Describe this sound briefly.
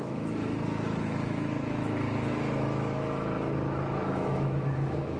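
A motor engine running steadily and loudly.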